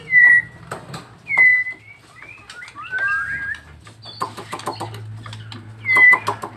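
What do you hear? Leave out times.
White-rumped shama (Nias murai batu) singing: a varied string of short whistles, chirps, rising and falling glides and quick trills, in bursts with short gaps.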